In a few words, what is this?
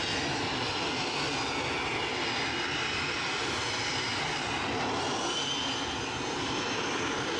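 jet engine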